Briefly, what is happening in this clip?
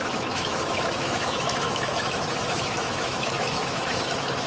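Steady sound of trickling water.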